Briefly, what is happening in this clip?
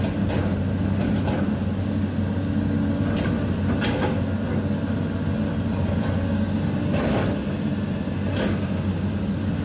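CAT 320D L long-reach excavator's diesel engine running steadily, with a few short sharp knocks scattered through.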